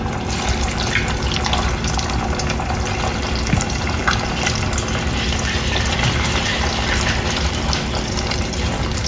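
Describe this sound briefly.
Cornstarch-and-egg-battered chicken pieces frying in hot oil in a stainless steel pan: a steady sizzle, with a few sharp clicks scattered through it.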